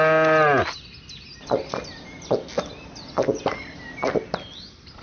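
A low, moo-like call with a rising pitch that holds, then drops off about half a second in. Scattered knocks and clicks follow, and a low motor hum swells in near the end.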